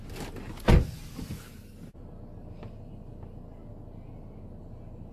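A car door slammed shut once, about half a second in, heard from inside the car as a single heavy thump. After that there is only a quieter steady background.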